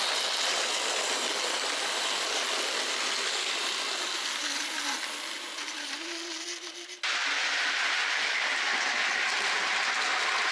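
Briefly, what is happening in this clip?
OO gauge model train running along the track.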